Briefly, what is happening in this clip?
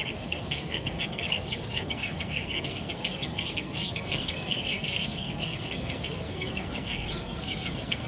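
A chorus of many blue-tailed bee-eaters calling with short, rapid trilled notes, the constant chatter of a breeding colony.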